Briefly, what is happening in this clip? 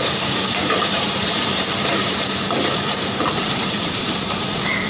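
Chopped onions sizzling in hot mustard oil in an earthenware pot, stirred with a wooden spatula that scrapes and knocks against the pot now and then. The sizzle slowly quietens.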